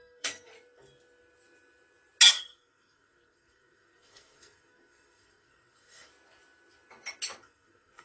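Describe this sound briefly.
Steel parts of a gravity boot clattering and clanking while being worked at a hydraulic press and workbench.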